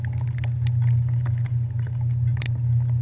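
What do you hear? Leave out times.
Steady low drone of a passenger ferry's engines running under way on the Hudson, with scattered sharp ticks of rain striking the camera.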